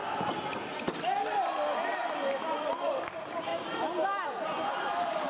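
Fencers' shoes squeaking sharply on the piste during a sabre exchange, with a single sharp click about half a second in, over the chatter of a busy sports hall.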